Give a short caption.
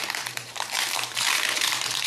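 Foil wrapper of a Pokémon TCG Brilliant Stars booster pack crinkling in the hands as the pack is worked open, a dense irregular run of crackles.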